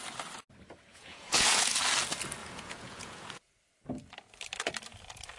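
A car tyre crushing objects on a rough asphalt road. The loudest part is a burst of crunching and breaking about one and a half seconds in that lasts about two seconds. After a short break come quieter crackles and clicks as the tyre rolls slowly over the grit.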